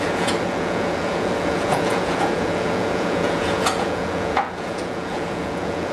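Kitchen knife slicing raw chicken breast on a cutting board, a few faint knocks of the blade meeting the board over a steady background hum.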